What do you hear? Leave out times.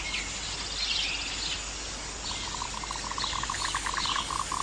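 Jungle ambience of calling animals.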